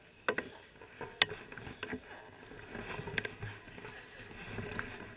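Mountain bikes being wheeled and ridden over a wet tunnel floor: scattered sharp clicks and knocks from the bikes over a steady low rumble.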